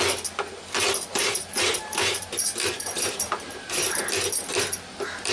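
Glass bangles clinking in a steady rhythm, about three times a second, as hands rub and crumble fresh grated coconut over a clay dish.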